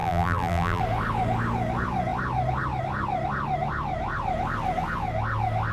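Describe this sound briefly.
Ambulance siren in a fast wail.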